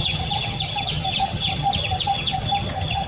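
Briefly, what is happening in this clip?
Birds calling.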